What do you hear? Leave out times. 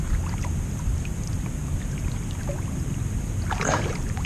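Kayak paddles in calm sea water: light drips and small splashes from the blades.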